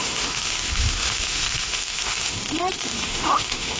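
Food sizzling and frying in a pan, a steady hiss dotted with small crackles and clicks.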